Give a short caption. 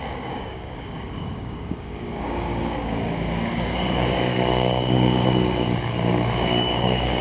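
Funcopter, a small electric RC helicopter, flying close by: a steady electric-motor whine with the buzz of its spinning rotor.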